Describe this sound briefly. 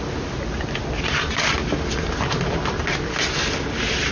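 Hands handling an open plastic CD jewel case and album packaging: a string of sharp plastic clicks and taps, with short rustles in between.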